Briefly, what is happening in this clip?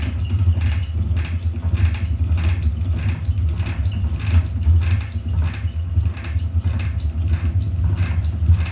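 Wooden spinning wheel turning as wool is spun.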